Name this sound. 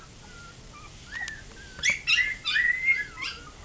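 puppy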